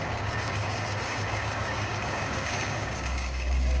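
Metal lathe running, turning a truck axle shaft in its chuck: a steady low motor hum that deepens and gets a little louder about three seconds in.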